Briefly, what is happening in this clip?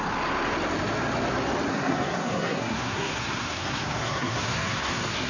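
Diesel engine of a rigid crane lorry towing a drawbar trailer, running steadily as it drives past and away, with tyre and road noise.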